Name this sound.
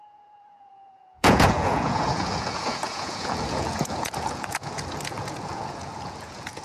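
rock blasting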